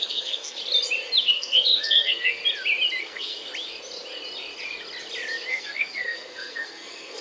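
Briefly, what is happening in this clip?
Many birds chirping and calling over a steady, high insect trill.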